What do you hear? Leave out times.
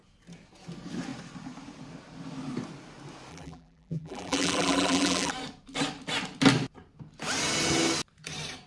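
12-volt cordless impact driver driving screws into steel drawer runners, run in a series of short spurts.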